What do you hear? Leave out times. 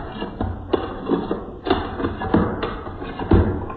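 Metal fork beating eggs and milk in a plastic container: a rapid, uneven run of light clicks and taps of the fork against the container's sides and bottom.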